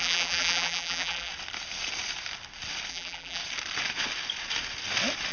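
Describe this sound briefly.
Thin protective plastic film being peeled off a clear plastic windshield and crumpled in the hand, crinkling and rustling in bursts with short lulls.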